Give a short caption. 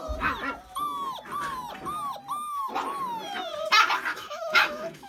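A litter of nearly six-week-old deerhound-greyhound x whippet lurcher puppies whining and yipping over one another in short, falling cries.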